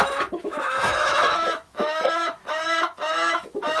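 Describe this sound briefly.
Domestic hens in a nesting box clucking in quick runs of short notes, broken by brief pauses.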